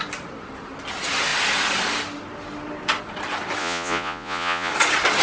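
Handling noises from a plastic toy train set in its polystyrene packaging tray: a long scrape or rub about half a second in, then scattered clicks and knocks, and more rubbing near the end as the locomotive is lifted out of the tray.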